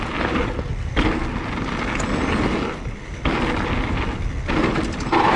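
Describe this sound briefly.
Wind rumbling on the camera microphone together with the noise of an electric mountain bike ridden over dirt singletrack: tyres on gravel and mud, with knocks and rattles from the bike over bumps.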